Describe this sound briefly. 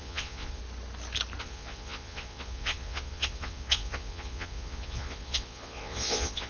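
Close-up chewing of stir-fried udon noodles, with many small wet mouth clicks.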